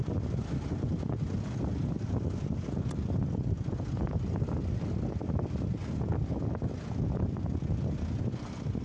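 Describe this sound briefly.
Wind buffeting the phone's microphone, a loud, uneven rumble that flutters in gusts.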